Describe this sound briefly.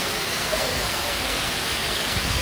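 Heavy rain pouring steadily, an even hiss with no breaks.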